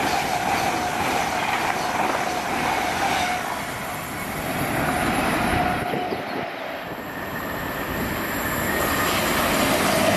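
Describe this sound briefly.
Passenger trains, among them an LNER Azuma, running through stations at speed one after another: steady wheel-on-rail running noise and rushing air, with a steady hum at times. The sound changes suddenly several times as one train's pass gives way to the next.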